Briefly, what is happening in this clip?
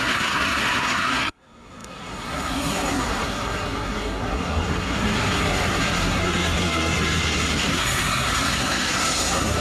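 City bus engines: an articulated bus running at a stop.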